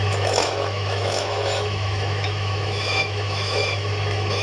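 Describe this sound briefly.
Wood lathe turning a wooden spindle while a flat chisel cuts into it: a continuous rasping, scraping cut that swells and eases as the tool is pressed in and moved along. A steady low hum runs underneath.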